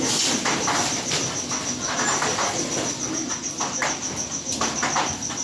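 A cricket chirping in a steady, fast trill of high pulses, with a few light taps and clicks over it.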